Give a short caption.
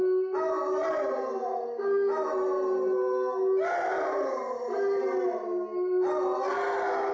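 Basset hounds howling together: long, overlapping howls that slide down in pitch, over one steady note held almost throughout.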